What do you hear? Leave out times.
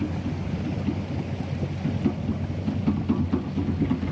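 Komatsu PC210 hydraulic excavator's diesel engine running under load as the machine crawls on its tracks through deep mud.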